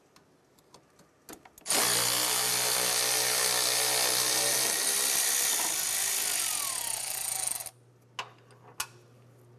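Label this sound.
power tool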